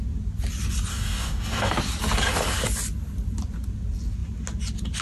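A page of a disc-bound paper planner being turned: a soft rustle and slide of paper lasting about two seconds, then a few light taps near the end.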